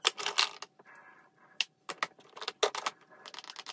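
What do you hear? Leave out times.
Plastic makeup compacts and cases clicking and clattering as they are picked up, opened and set down while being rummaged through, in bursts of rapid clicks with short pauses between.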